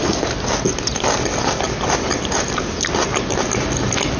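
Close-up chewing of a mouthful of Caesar salad, with many small crisp crunches as the lettuce is bitten down.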